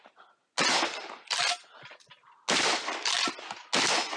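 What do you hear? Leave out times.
Templeton Arms T1000 12-gauge shotgun firing repeatedly through a timed shooting stage.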